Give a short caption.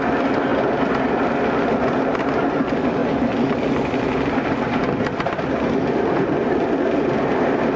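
Class 115 diesel multiple unit running at speed: a steady drone of its diesel engines mixed with the rumble of wheels on the rails.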